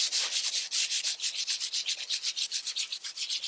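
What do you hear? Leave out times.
Half-round wood rasp filing one face of a green wood slingshot fork in fast, even strokes. After a short pause.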